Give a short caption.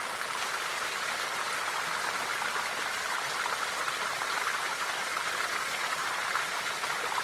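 Thin fall of water pouring off a rock ledge and splashing into a shallow, stony stream: a steady rushing splash.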